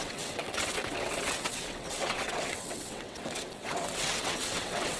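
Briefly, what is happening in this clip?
Packing-line noise in a burger-patty factory: patties clattering on a steel tray and into plastic bags with bag rustling, over a steady wash of machine noise. It is dense, with many small knocks throughout.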